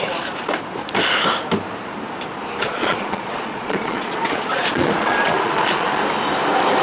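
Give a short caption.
A station wagon's door handle and door being worked: a run of clicks and knocks.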